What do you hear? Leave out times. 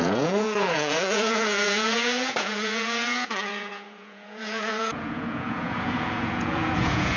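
World Rally Cars with 1.6-litre turbocharged four-cylinder engines (Hyundai i20 WRC, Citroën C3 WRC) driven hard on tarmac, one car after another: engine notes climb through the revs and drop sharply at gear changes and braking for the bends.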